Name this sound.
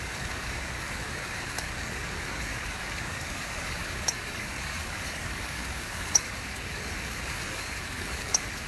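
ambient noise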